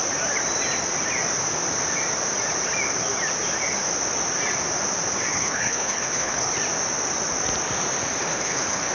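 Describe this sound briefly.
Insects shrilling in one unbroken high-pitched drone.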